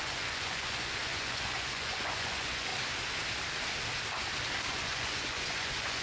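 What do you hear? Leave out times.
Steady rushing hiss of water falling at a partly frozen waterfall, growing slowly louder, with a few faint clicks.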